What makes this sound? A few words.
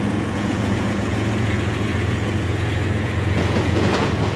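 freight train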